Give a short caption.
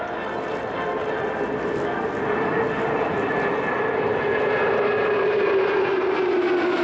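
A formation of F-15J fighter jets flying past with loud jet-engine noise.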